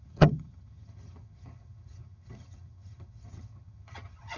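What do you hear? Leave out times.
A person blowing up a rubber balloon.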